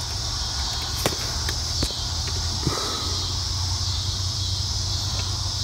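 Steady high-pitched chirring of insects, typical of crickets, with a low hum beneath it. A few faint clicks about one, two and three seconds in come from the rubber breather hose being handled.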